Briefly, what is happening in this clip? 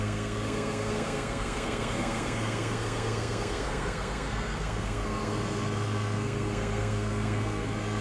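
Straight-piped six-cylinder diesel of a Massey Ferguson 6180 tractor running, heard from inside the cab as a steady low drone.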